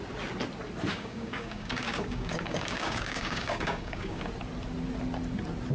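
Soft, irregular clicks and crackles, densest in the middle, as a plastic bucket of thick soap batter is tipped and poured into parchment-lined wooden loaf molds, with a faint steady hum underneath.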